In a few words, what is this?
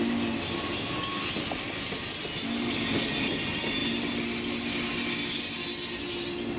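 passenger train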